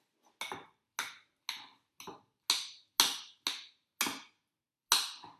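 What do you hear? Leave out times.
A metal utensil clinking against a ceramic bowl as chunks of avocado are mashed and stirred into guacamole.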